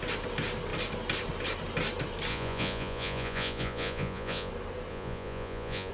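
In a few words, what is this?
hand tool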